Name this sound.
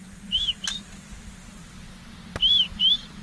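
shama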